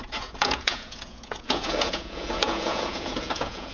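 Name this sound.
cordless driver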